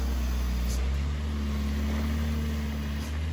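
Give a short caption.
Diesel truck engines running under load on a rough, muddy road.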